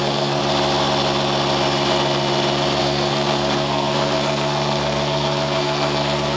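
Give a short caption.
An engine running at a steady speed: a constant drone whose pitch does not change.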